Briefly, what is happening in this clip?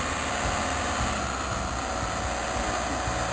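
Motorhome's engine running as it creeps forward at low speed and draws close, a steady rumble without change in pace.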